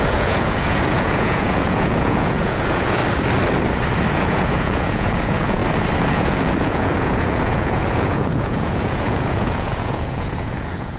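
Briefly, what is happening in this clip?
Wind buffeting the microphone of a camera mounted on the side of a moving car, over road and engine noise.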